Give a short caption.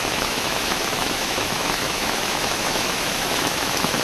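Heavy rain falling steadily, an even hiss of countless drops that holds level throughout.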